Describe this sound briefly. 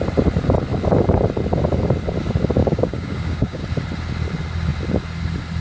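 A farm tractor's diesel engine running steadily as it drags a grading blade along tilled orchard rows, with gusts of wind buffeting the microphone.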